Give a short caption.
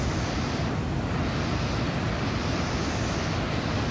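Fast white-water rapids rushing over rock.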